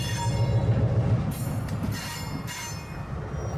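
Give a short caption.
EMD SW9 switcher locomotive's diesel engine running as it moves along the track.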